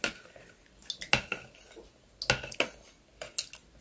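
Metal spoon knocking against the sides of a plastic pitcher and poking through pickled chiles in brine: a string of faint, irregular clicks and taps.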